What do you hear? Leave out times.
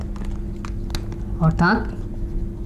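Marker pen writing on a whiteboard: faint, short scratchy strokes, over a steady low hum.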